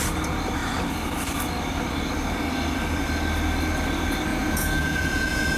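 A steady, loud low rumble with faint sustained tones held above it.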